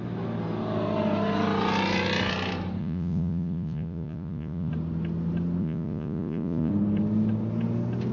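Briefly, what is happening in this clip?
Toyota GR Supra (A90)'s B58 turbocharged inline-six running through an AWE Touring Edition exhaust while driving, its note slowly rising and falling.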